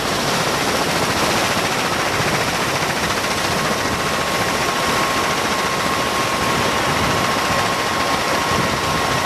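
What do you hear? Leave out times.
MV-22 Osprey tiltrotor running on the ground with its rotors turning: a steady rush of rotor and engine noise with a high turbine whine.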